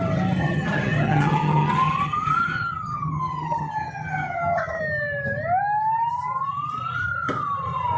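A siren wailing in a slow rise and fall, sweeping up quickly and sliding down slowly about every four and a half seconds, over the rumble of busy street traffic and crowd noise.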